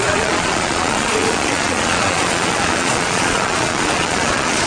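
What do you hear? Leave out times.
Steady workshop background noise.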